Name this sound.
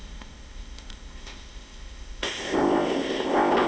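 heart murmur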